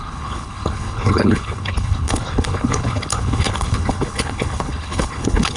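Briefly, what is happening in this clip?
Irregular clicks and knocks of a hand socket ratchet and metal tool on a car battery's terminal clamp as the clamp is loosened and lifted off the post.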